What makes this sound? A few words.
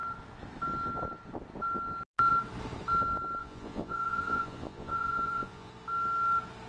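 boom lift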